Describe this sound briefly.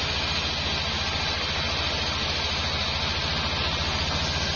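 Bandsaw mill running steadily, its blade sawing lengthwise through a sengon log, over a steady low hum from the mill's drive.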